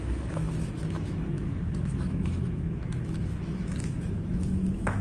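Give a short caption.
Vinyl air mattress and its fittings being handled.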